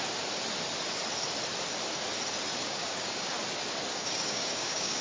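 Steady rushing noise, with a faint thin high tone joining it about four seconds in.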